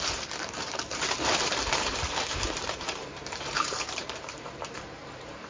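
Dry water crackers being bitten and chewed close to the microphone, a dense crackly crunching with some crinkling of the plastic cracker wrapper, thinning out in the second half.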